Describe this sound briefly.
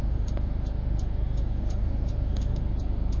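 Steady low rumble of road and engine noise inside a moving car.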